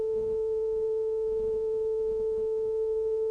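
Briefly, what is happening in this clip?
Television closedown tone.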